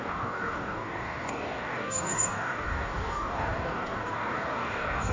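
Open-air ambience: a faint murmur of distant voices, with two short, high bird chirps about two and a half seconds apart.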